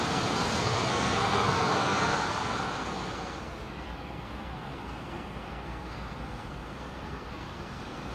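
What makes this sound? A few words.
jet engine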